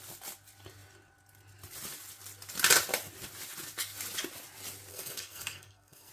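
Clear plastic wrap being peeled and pulled off a frozen pizza: crinkling and rustling in uneven bursts, loudest about two and a half seconds in.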